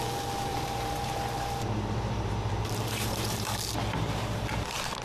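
Wet squishing of sauce being laid onto a tray of fries, over a steady hum of kitchen equipment, with a few light clicks near the end.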